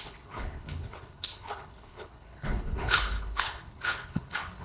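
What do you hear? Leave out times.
A person chewing crisp raw vegetables close to the microphone.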